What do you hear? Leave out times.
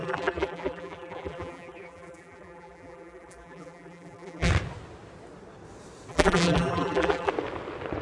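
Lesli Tokyokido compound fireworks cake firing.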